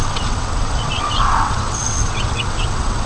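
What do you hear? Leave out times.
Silkie chicks calling now and then with short peeps and soft clucks while foraging, over a steady low rumble.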